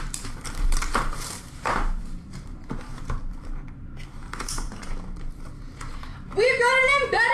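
Foil and plastic card-pack wrappers crinkling and rustling as a hand sorts through them, in short irregular crackles. Near the end a louder high voice comes in, its pitch sliding up and down.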